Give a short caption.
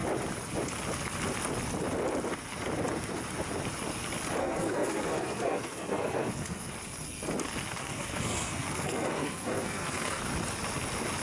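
Wind rushing over the camera microphone as a mountain bike rolls down a dirt and gravel singletrack, with the tyres crunching over stones and ruts.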